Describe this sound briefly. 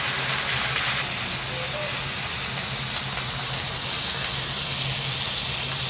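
Pork and eggplant simmering in a shrimp-paste sauce in a frying pan: a steady sizzle with a few faint pops, over a low steady hum.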